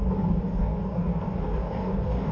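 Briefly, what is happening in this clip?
Steady rush of wind and tyre noise from a fast descent down a mountain road, picked up by a camera mounted low on the moving vehicle.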